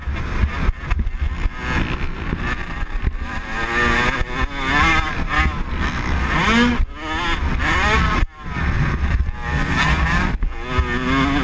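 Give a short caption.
Motocross dirt bike engine under hard racing throttle, heard from the rider's helmet: the revs climb and fall over and over with gear shifts and throttle changes.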